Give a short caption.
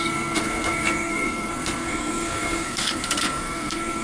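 SGI O2 workstation's CD-ROM drive whirring as it spins and reads a disc, over a steady machine hum.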